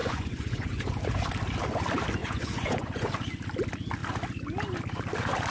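Hands splashing and sloshing in shallow muddy water as fish are grabbed, in many short irregular splashes, over a steady low rumble.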